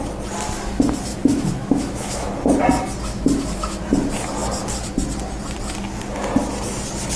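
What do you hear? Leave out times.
Marker pen writing on a whiteboard.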